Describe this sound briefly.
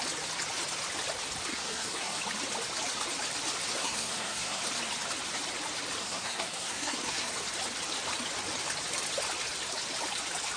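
Steady running water of a small stream, trickling evenly.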